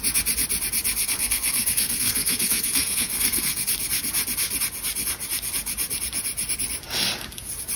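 Green coloured pencil shading on paper: faint, quick back-and-forth scratching strokes, several a second, with a brief louder scrape about six and a half seconds in.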